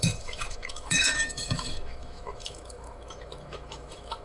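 A metal fork clinks against a plate twice within the first second or so, then quiet chewing of food in the mouth.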